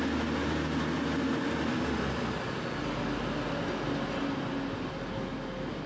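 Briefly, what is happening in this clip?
TransPennine Express Class 185 diesel multiple unit pulling out, its engines running with a steady low note.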